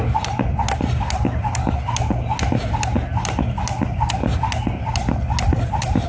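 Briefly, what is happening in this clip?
A jump rope slapping an asphalt road on every turn while someone skips steadily.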